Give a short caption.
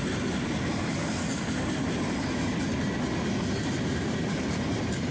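Norfolk Southern freight cars rolling past at speed, close by: a steady rumble with the clatter of steel wheels over the rails.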